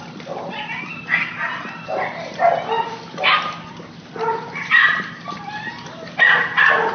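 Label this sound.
dog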